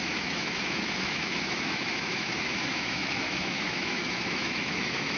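Heavy rain pouring down onto flooded ground, a loud, even rush that does not let up.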